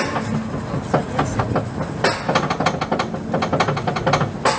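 Mine-train roller coaster climbing its lift hill, the lift mechanism and anti-rollback clacking in a rapid, uneven run of sharp clicks over the rumble of the cars.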